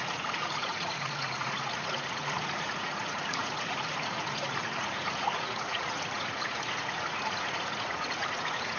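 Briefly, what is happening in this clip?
Small creek trickling and burbling over rocks: a steady, even rush of running water.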